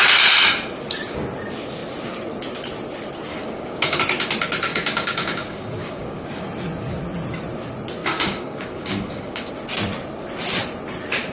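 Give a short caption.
Electric hand drill working stainless steel railing fittings in short bursts.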